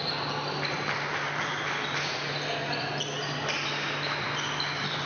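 Basketball game on a hardwood gym floor: a ball bouncing and sneakers squeaking, with players' voices, in an echoing hall over a steady low hum.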